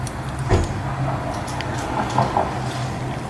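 Small metal linkage parts of an SU carburetor clicking lightly as they are handled and fitted by hand, with one sharper knock about half a second in, over a steady low hum.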